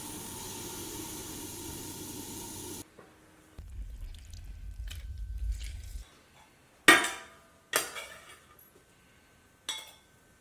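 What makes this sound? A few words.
skillet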